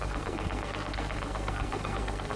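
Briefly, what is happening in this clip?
Hand-cranked sewing machine running steadily, its needle mechanism clattering in a fast, even run of ticks.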